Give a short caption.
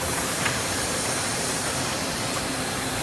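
Automatic glass bottle washing line running: a steady mechanical hum and hiss from the machine and its conveyor.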